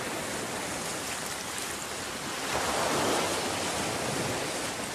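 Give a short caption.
Sea waves breaking on a beach: about five swells of surf rise and fall over the stretch, with a steady wash between them.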